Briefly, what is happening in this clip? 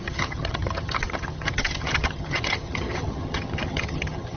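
Clear plastic bag crinkling in short, irregular crackles as honey powder is shaken out of it into a steel pot.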